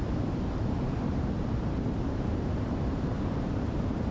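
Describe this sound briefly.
Steady, unchanging cabin drone of a Diamond DA62's twin turbo-diesel engines in flight.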